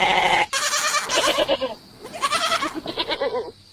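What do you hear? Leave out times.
Goats bleating over and over.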